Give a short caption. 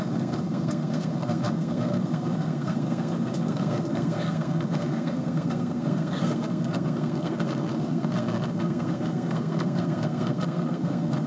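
Steady drone of an airliner cabin in flight: jet engines and rushing airflow, heard from inside the cabin, with a few faint ticks.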